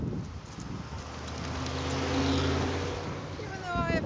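A car driving past, its engine and tyre noise building to a peak a little past halfway through and then easing off.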